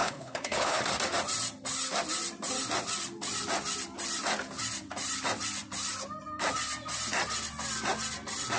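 Epson L655 inkjet printer running a copy job: the print-head carriage shuttles back and forth across the page in quick rasping strokes, a few a second, as the sheet feeds through. The printer is working normally after its 0xf3 error was cleared.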